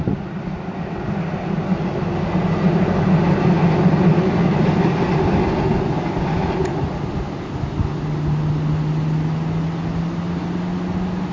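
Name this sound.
passenger train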